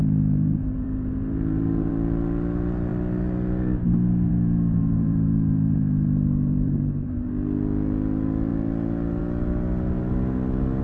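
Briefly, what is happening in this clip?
Honda Africa Twin's 998 cc parallel-twin engine running under way.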